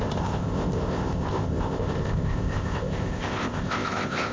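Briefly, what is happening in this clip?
Pre-soak spray from a WashTec SoftLine 2 tunnel car wash pattering steadily on the windscreen and body, heard from inside the car's cabin over a steady low rumble.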